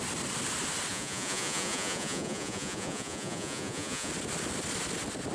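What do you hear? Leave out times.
Ocean surf breaking and washing in, with strong wind buffeting the microphone: a steady rushing noise throughout.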